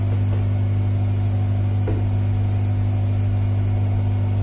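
Hot-air rework gun running with a steady low hum, and a faint click about two seconds in.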